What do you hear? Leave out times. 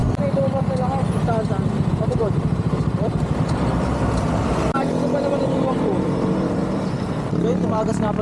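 Motor scooter engines running at a roadside stop, with people talking over them.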